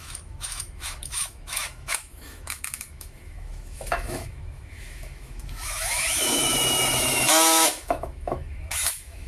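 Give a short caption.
Makita cordless drill boring into a wooden block with a spade bit.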